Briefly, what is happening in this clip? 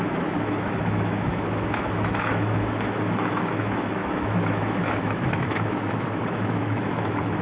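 Plastic knocks and clatter as an RO water purifier's casing is tilted and shifted on a stone countertop.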